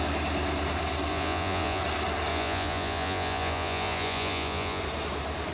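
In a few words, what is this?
train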